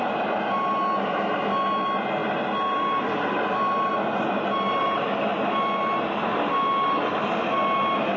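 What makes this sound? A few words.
reversing beeper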